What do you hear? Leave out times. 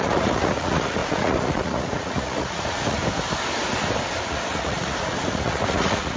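Storm-force cyclone wind and driving rain buffeting the microphone.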